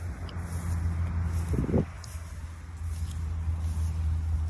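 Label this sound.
hum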